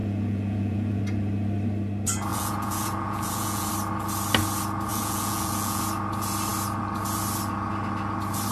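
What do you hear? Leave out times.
Small spray booth's extraction fan humming steadily, with paint sprayed onto small diecast parts.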